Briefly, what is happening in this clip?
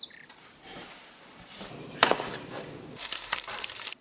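Kitchen sounds in quick succession: glass and dishes clinking, liquid pouring, and knife knocks on a cutting board.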